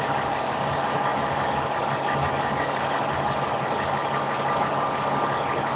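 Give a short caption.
Heavy machine's engine idling steadily, heard from inside its cab.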